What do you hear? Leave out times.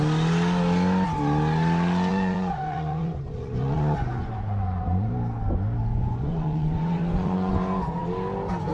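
Drift car engine revving hard, its pitch climbing and dropping again and again as the throttle is worked, with the rear tyres squealing as they slide.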